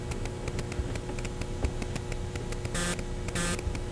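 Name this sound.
electrical hum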